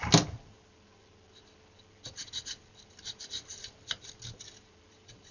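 Two short handling knocks on a vacuum cleaner motor, then a run of light, irregular scraping and scratching as a small screwdriver works at the motor's carbon-brush holder.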